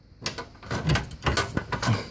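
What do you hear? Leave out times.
Irregular metal clicks and knocks of hand-tool work: an adjustable wrench fitted to and worked on the brass compression nut of a dishwasher's copper water supply line, with tools knocking in the metal paint tray below.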